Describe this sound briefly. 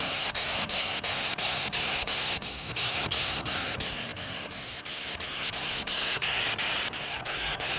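Steady hiss of noise spread evenly from low to high pitches.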